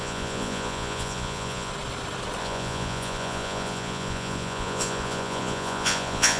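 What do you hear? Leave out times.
A metal spoon clinking against a steel frying pan while eating rice.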